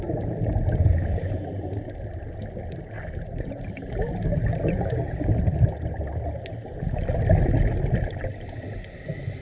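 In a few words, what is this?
water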